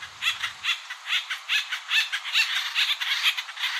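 Acorn woodpecker giving a quick series of short, funny squeaky calls, starting about half a second in.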